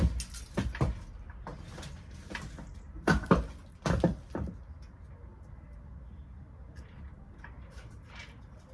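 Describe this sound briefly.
Repeated sharp knocks and thuds of old bricks being worked loose from the top of a crumbling brick wall.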